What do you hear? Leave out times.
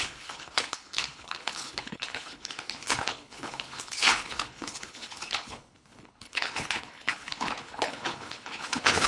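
Yellow bubble-lined paper mailer crinkling and rustling in irregular bursts as hands open it and pull out its contents.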